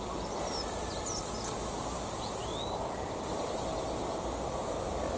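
Outdoor ambience: a steady low background rumble, with a few short, high bird chirps and whistles scattered through it.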